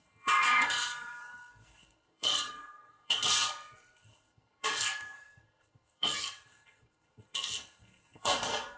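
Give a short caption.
Metal slotted spatula striking and scraping a wok during stir-frying: irregular clanks, about twenty in all, many with a brief metallic ring after them.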